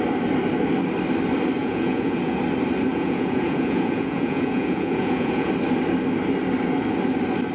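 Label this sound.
forge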